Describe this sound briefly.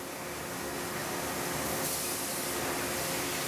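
OKK HM100S horizontal machining center running under CNC program: a steady mechanical hum with a couple of held tones under an even hiss, with brief swells of higher hiss now and then.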